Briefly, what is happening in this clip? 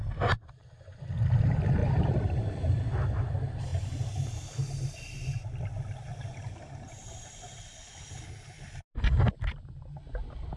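Scuba diver breathing through a regulator, picked up through the camera's underwater housing.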